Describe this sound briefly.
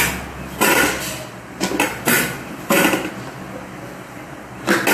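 Wooden rolling pin clacking against an upturned stainless steel plate as chapati dough is rolled out.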